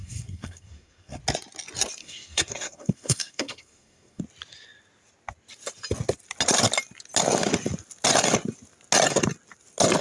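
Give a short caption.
Pickaxe chipping at old cement and the rock beneath it.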